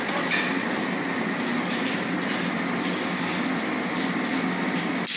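A single sharp click from a dog-training clicker about four and a half seconds in, marking the puppy's correct hold of its stay before the treat. Before it there is only a faint steady room hum and one soft tick near the start.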